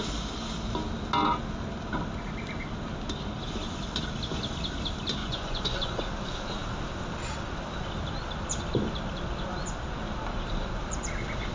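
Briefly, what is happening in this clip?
Birds chirping in short repeated calls over a steady outdoor background, with a few light knocks from a wooden spatula stirring fried rice in a steel wok.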